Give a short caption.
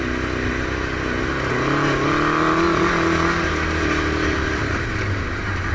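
Dune buggy's Suzuki 600 motorcycle engine heard from the driver's seat while driving over a rough field track.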